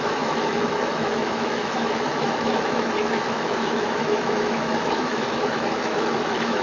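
Bathtub tap running steadily, its stream of water splashing onto the tub floor.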